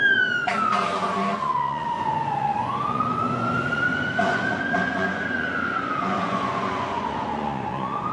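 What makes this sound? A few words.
fire engine siren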